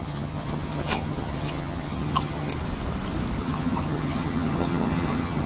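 A person chewing a bite of fried chicken close to a clip-on lapel microphone, with a few faint mouth clicks, over a steady low outdoor background rumble.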